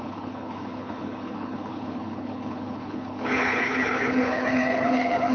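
Metal lathe running with a steady hum, then about three and a half seconds in a 19.75 mm twist drill bites into the spinning stainless steel plate, and a louder, high-pitched whine of several wavering tones sets in as it cuts.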